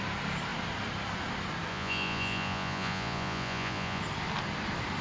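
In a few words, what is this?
ambience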